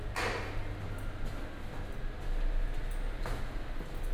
lisbon, campo dos martires - garage soundwalk
kind of vertical soundwalk over 3 stories from ground level in the park to the underground garage levels. i forgot to switch of my phone, so at about 45sec the mobile disturbs the recording. i have left it in because it indicates also the change of network cells, while changing the city layers.